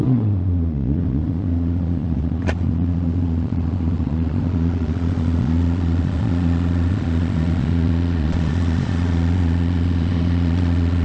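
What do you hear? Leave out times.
2020 Suzuki Hayabusa's 1340 cc inline-four engine heard from the rider's seat. It runs steadily at low revs.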